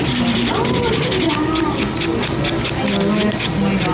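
A nail file or buffer block rubbing over toenails during a pedicure, in rapid repeated strokes.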